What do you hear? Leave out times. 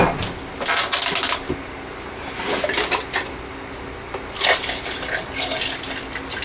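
Kitchen handling sounds.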